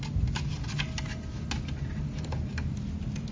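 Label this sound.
cable connector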